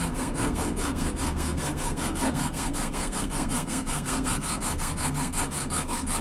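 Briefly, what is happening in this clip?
Hand file rasping over the wooden handle scales of a full-tang karambit in quick, even back-and-forth strokes, shaping the wood flush with the steel.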